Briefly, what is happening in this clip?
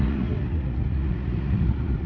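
Ford Ranger PX's diesel engine working steadily under load as the ute crawls up a rough dirt track, with tyres crunching over sand and rock.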